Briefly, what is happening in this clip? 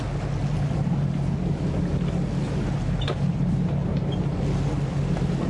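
Fishing boat's engine running with a steady low hum while water rushes along the hull as the boat moves through open sea.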